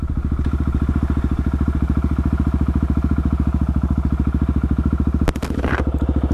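Husqvarna 701's single-cylinder four-stroke engine idling steadily with an even, rapid pulse. There are two short clicks about five and a half seconds in.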